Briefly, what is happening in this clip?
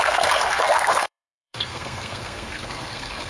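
Running stream water, a steady crackly babble.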